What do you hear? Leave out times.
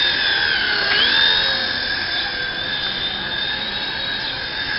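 Small electric remote-control helicopter's motors and rotor whining steadily. The pitch dips and climbs back several times as the throttle changes.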